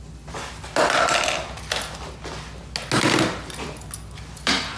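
Three sharp knocks of plastic toy police gear being set down on a hard tabletop: about a second in, about three seconds in (the loudest, with a duller thud), and near the end.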